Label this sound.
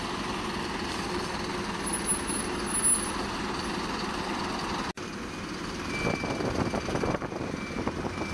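bus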